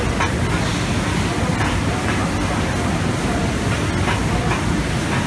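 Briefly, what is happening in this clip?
Steady rumbling hiss of machinery on a denim scraping robot line, with scattered light clicks and knocks.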